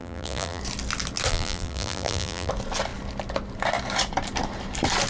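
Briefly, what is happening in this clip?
A cardboard trading-card mini-box being handled and its silver foil wrapping torn and crinkled open, with scattered taps and clicks.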